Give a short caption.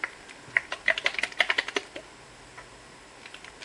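Plastic hair-dye applicator bottle being shaken to mix the colouring cream with the developer, giving quick runs of clicking and rattling.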